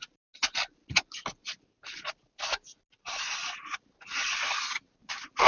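Paper of a mixed-media art journal being handled and turned: a run of small scratches and ticks, then two longer rustling slides of paper a little past the middle, and a louder rustle near the end.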